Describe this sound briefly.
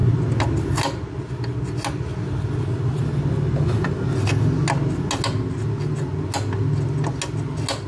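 Scattered sharp metallic clicks and knocks from a hand working the miter saw's bevel adjustment and lock bolt, at irregular intervals over a steady low rumble.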